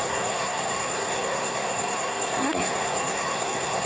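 A cricket chirping steadily: a high, rapidly pulsing note over a faint low background hum.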